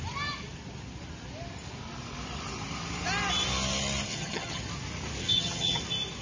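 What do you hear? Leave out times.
Motorcycle engines running close by in slow street traffic over a steady low rumble.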